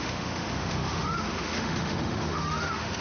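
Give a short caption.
Long-tail boat underway: its engine runs steadily under the rush of water along the hull and wind on the microphone.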